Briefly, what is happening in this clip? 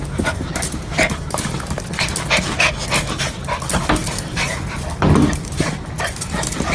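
Small fox terriers panting excitedly, with many quick clicks of claws and paws on brick paving.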